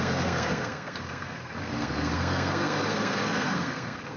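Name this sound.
pickup truck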